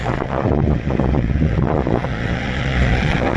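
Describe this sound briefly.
Wind buffeting a phone microphone.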